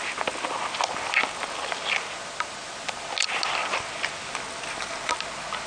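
Scattered light clicks and taps of handling noise over faint room hiss, with sharper clicks about one and a half seconds in, a close pair around three and a half seconds, and one more past five seconds.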